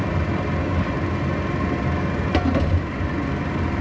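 Water boiling in a stainless steel wok under a wire steaming rack: a steady rushing noise with a low hum. A single metal clink comes about two and a half seconds in as the glass lid is set on the wok.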